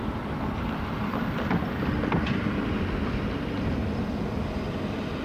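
A pickup truck and a car driving across a railroad grade crossing, with a couple of short knocks about one and a half seconds in as tyres go over the rails. A steady low rumble of wind on the microphone lies under it.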